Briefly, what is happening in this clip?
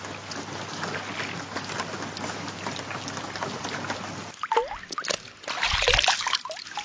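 Rain falling on the surface of a loch: a steady, fine patter of drops on the water.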